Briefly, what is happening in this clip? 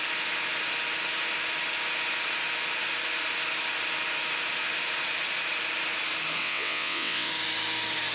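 Handheld power tool, likely an angle grinder of the kind used for cow hoof trimming, running steadily at full speed.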